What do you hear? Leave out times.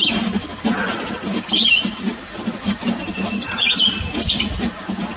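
Red-eyed vireo singing.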